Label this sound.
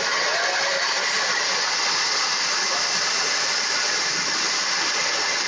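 laser cutter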